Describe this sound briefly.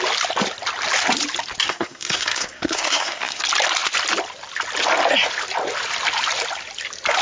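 Irregular splashing and sloshing of shallow muddy water as fish are scooped up with a rope net and tipped into a bucket of water holding a carp.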